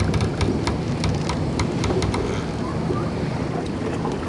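Small motorboat under way: a low steady engine rumble with water rushing and splashing along the hull, and scattered small clicks of spray or handling.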